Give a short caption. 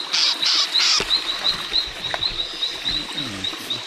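A small animal's night call.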